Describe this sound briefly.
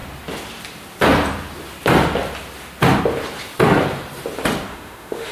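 Folded cotton backing fabric flipped over and dropped onto the table fold by fold.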